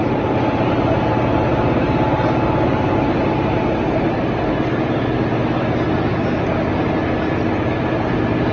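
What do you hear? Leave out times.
Indian Railways electric locomotive standing with its equipment running: a steady loud drone with a few constant tones in it.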